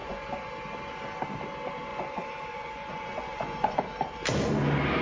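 A child's plastic Big Wheel tricycle rolling along, its wheels ticking and clacking on the floor over a faint steady tone, with a few sharper clacks about three and a half seconds in. Near the end a sudden, louder sustained rumble takes over.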